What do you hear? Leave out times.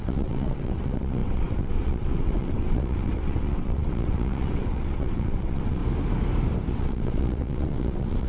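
Steady wind buffeting the microphone over an even, low rumble of ferry engines.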